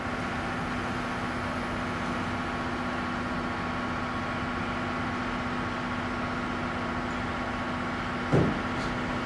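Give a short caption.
Tobu 6050 series electric train pulling in alongside the platform.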